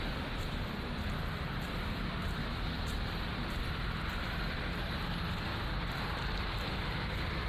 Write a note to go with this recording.
Birds singing, In the parking lot, outside the airport, The sound of aircraft landing